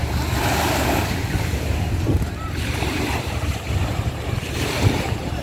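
Small sea waves washing onto a sandy shore, under a steady low rumble of wind on the microphone.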